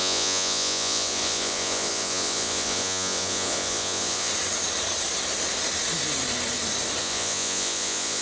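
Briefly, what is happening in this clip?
SBB C 5/6 "Elefant" steam locomotive No. 2969 releasing steam.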